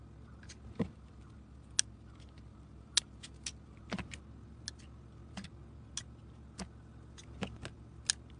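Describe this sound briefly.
Utility knife blade cutting into a bar of soap.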